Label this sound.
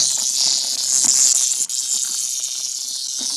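cicada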